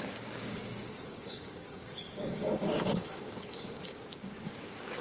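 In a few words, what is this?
insects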